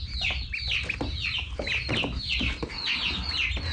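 A group of almost four-week-old Magpie ducklings peeping continuously: many short, high calls overlap, each falling in pitch. A few light knocks sound among them.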